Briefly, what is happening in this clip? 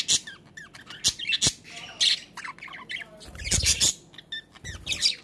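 Pet budgerigars chattering in a busy run of short, harsh squawks and chirps that follow one another closely. A few low thumps come in among the calls.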